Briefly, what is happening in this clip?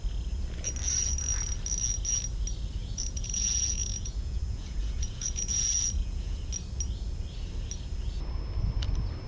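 Riverside ambience.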